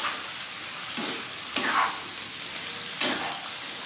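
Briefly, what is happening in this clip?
Wooden spatula stirring and scraping broccoli, carrot and shrimp in a non-stick wok, over a soft steady sizzle of the cornstarch-thickened sauce frying.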